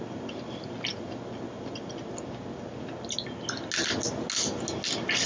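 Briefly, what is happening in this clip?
Close-miked chewing and mouth sounds of someone eating boiled shrimp.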